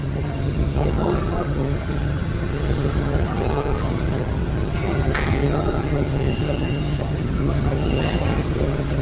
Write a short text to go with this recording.
in the Public retail market, walking in the market, Binaural recordings, Sony PCM D100+ Soundman OKM II